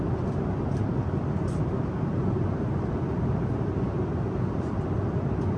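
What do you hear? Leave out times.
Steady in-flight cabin noise of an Airbus A330-900neo airliner: an even, low rush of airflow and engine noise heard from inside the cabin.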